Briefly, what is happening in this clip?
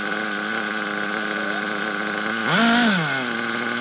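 Small two-stroke combustion engine of a radio-controlled car idling steadily.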